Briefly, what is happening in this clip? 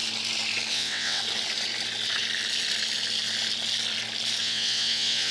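Water spraying steadily from a hose nozzle and splashing over a dirt bike's wheels and frame as it is rinsed.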